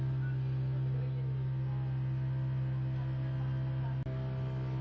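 Motorboat engine running at a steady pace, a loud low drone with a constant hum. A single sharp click about four seconds in.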